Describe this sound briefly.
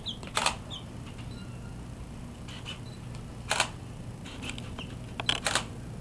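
Young chicks peeping, a few short high peeps now and then.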